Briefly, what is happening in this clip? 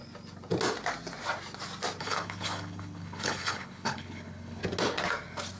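Handheld corner rounder punch snapping through card.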